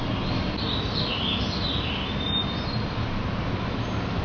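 Steady room noise, the hiss and hum of air conditioning, with faint high bird-like chirps about a half to two seconds in.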